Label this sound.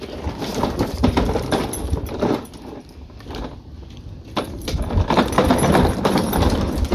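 lawn mower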